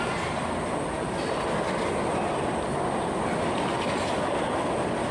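Carousel running: the steady mechanical noise of its turning platform and drive machinery.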